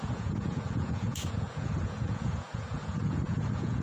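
Low, uneven rumble of moving air on the microphone, with one short click about one and a half seconds in.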